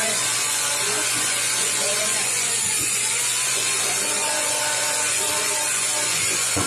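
Angle grinder with an abrasive disc running steadily as it grinds the edge of a stainless steel sheet, a continuous high hiss of disc on metal.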